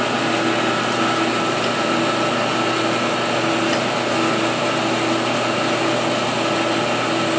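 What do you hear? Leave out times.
Steady mechanical hum, its low tone pulsing evenly.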